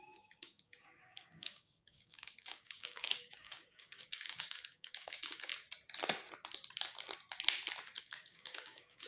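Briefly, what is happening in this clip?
Cadbury Temptations chocolate bar being unwrapped by hand.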